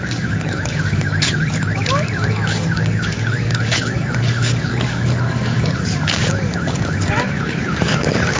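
An alarm-like warbling tone, dipping and rising in pitch about four times a second, over a low steady hum.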